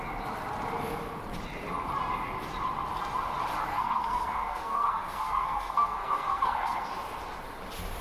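Ambience of a large tiled underground concourse: a steady low hum with distant, indistinct voices that swell in the middle, and the walker's footsteps on the hard floor.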